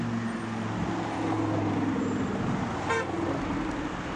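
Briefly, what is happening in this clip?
Sports car engines running and revving as the cars drive past on a city street, over steady traffic noise.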